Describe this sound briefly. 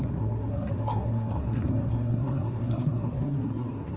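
Inside a Scania R450 truck's cab on the move: the diesel engine's steady hum with road and tyre noise.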